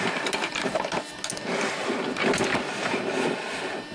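Water electrolysis cell producing gas, heard as irregular clicking and crackling over a faint fizz.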